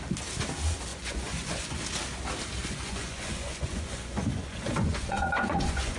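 Goats moving about and feeding at a wooden hay manger: soft rustling and small knocks, busier and louder near the end, with a brief high squeak.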